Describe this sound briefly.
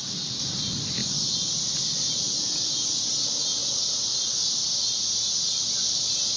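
Steady, high-pitched chorus of insects droning without a break.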